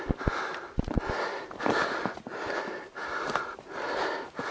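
A hunter breathing hard from exertion on foot, about one loud breath a second, with footsteps thudding between the breaths.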